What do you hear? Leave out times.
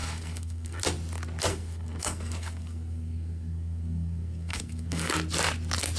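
Thick soft-clay slime being kneaded, squeezed and poked by hand, giving sharp crackling pops and clicks as trapped air bursts. The pops come in runs.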